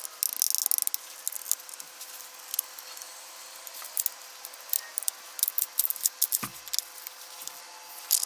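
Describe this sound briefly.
Springfield Model 67 pump-action shotgun being put back together by hand: scattered sharp metal clicks and small knocks as parts are fitted.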